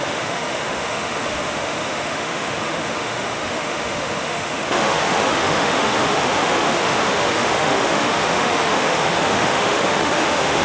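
Water pouring in a wide curtain over a stepped concrete check-dam weir, a steady rushing sound that steps up louder a little past halfway.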